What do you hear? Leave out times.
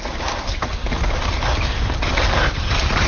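Wind buffeting a helmet-mounted action camera's microphone, with tyre and trail noise from a mountain bike riding down a wet downhill track.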